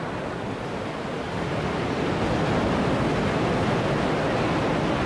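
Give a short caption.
Steady rushing of sea surf.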